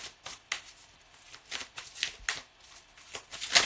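A deck of tarot cards being shuffled by hand, a run of irregular soft card flicks and slaps, the loudest near the end.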